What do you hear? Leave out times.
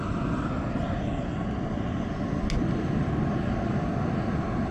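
High-output camping gas burners running at full flame with a steady rushing hiss.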